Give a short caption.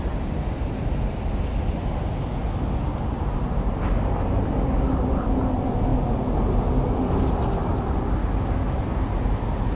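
Steady city street traffic noise: cars and other vehicles running past on rain-wet roads, with a constant low rumble.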